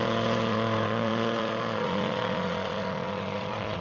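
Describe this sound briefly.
A demolition derby car's engine revved hard and held at a steady high pitch at full throttle while pushing into another car.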